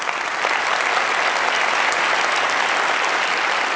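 A large audience applauding, many hands clapping steadily.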